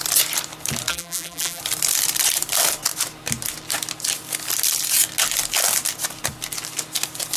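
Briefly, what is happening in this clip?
Plastic wrapping on sports trading card packs and boxes crinkling and tearing in irregular bursts as it is opened by hand.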